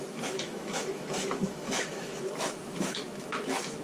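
Hand-pump olive oil sprayer being worked over raw chicken halves on a sheet pan: a quick series of short spritzes, about two to three a second.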